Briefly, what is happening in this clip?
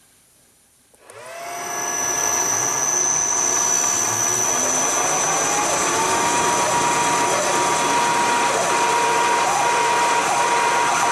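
Metal lathe starting up and running while a twist drill bores into a spinning metal workpiece.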